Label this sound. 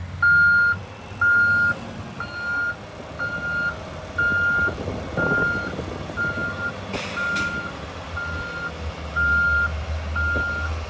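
dump truck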